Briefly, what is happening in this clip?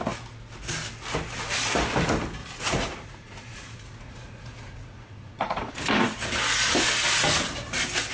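Flat-pack desk panels and polystyrene packing being handled and set down: a scattered run of knocks and clatters of boards against each other.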